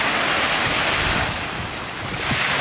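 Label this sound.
sea waves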